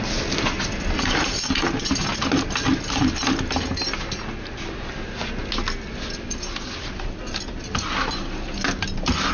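Metal bangles clinking on a wrist while a spatula scrapes and taps soap batter out of a plastic bucket, in a string of irregular clicks and rattles.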